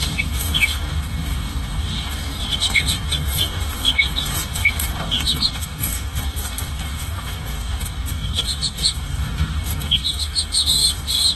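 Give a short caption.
Chicks peeping in short high calls, in quick runs of several at a time, with a few sharp ticks of beaks pecking at a cob of corn. A steady low rumble runs underneath.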